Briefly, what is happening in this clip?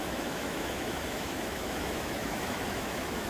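The River Goyt in fast flow after a flood, its brown water rushing and churning as white water in a steady, loud roar.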